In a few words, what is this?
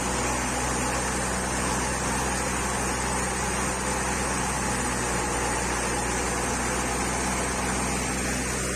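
thresher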